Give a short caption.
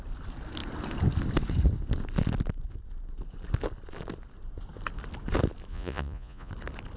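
Kayak paddles churning and splashing lake water in hard strokes, with spray pattering sharply against the camera close by and wind buffeting the microphone.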